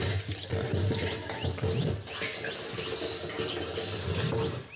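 Water running from a hose pipe and splashing, with a faint steady hum underneath and a few knocks.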